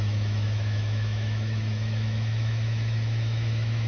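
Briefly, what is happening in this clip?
Large airliner turbofan engine running on the ground at low power: a steady deep hum with a faint high whine above it that slowly rises.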